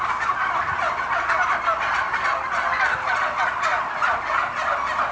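A large flock of domestic turkeys gobbling and calling all at once, a continuous chorus of many short, overlapping calls.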